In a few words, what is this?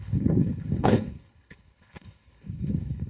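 vehicle door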